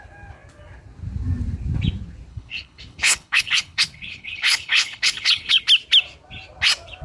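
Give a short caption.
Cucak jenggot bulbul calling.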